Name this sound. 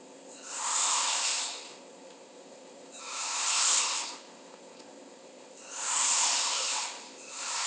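gear motor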